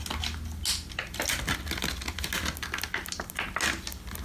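Irregular small clicks and crinkles from plastic action figures and their packaging being handled, over a low steady hum.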